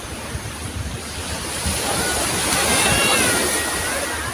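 Sea waves washing on a pebble shore, with one surge swelling about two seconds in and easing off near the end.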